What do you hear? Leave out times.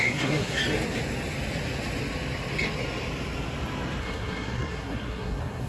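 Steady low rumble of idling engines and machinery at a ferry terminal.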